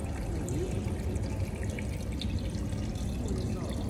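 Steady rush and trickle of water running in an open aquarium tank, with faint voices of people nearby.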